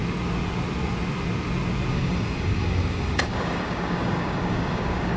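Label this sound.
background hum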